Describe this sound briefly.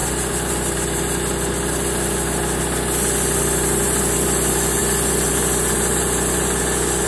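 Norwood HD38 portable band sawmill's small gasoline engine running steadily under load as its band blade cuts lengthwise through a maple log.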